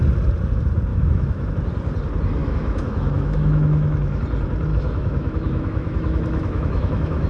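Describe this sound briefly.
Yamaha Crosser motorcycle's engine running with road noise while riding, picked up by a phone's microphone with little wind noise.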